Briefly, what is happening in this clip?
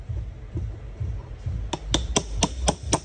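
Hammer blows on a steel punch set against the shaft of a CYC X1 Pro Gen 2 mid-drive e-bike motor, driving out the bearing.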